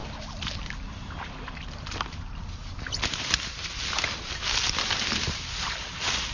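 Someone wading knee-deep through marsh water in waders, with irregular sloshing splashes and rustling of thick brush against the legs, busier in the second half.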